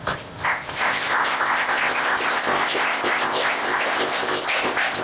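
Audience applauding: a few scattered claps at first, then steady applause from about a second in, tapering off near the end.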